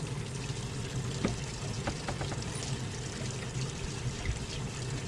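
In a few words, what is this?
water hose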